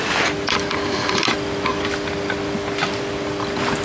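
A few light clicks and taps of small metal parts being handled on a wooden workbench, the sharpest about three-quarters of a second and one and a half seconds in, over a faint steady hum.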